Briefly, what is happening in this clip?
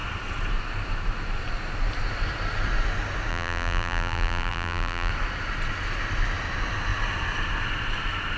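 Wind buffeting the microphone of a helmet camera on a moving bicycle, a steady low rumble, over the continuous rush of traffic from the highway running alongside.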